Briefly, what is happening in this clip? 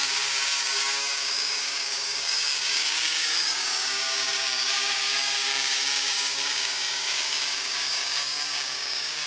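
MikroKopter quadrocopter hovering: its four electric motors and propellers whine steadily with several tones at once.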